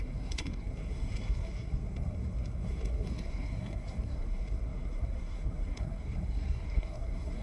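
Steady low rumble of outdoor ambience with a faint, even hum running underneath, and one sharp click about half a second in.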